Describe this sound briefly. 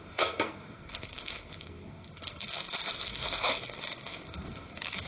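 Cellophane biscuit wrapper being crinkled and torn open.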